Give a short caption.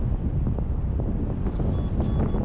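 Strong wind buffeting the microphone.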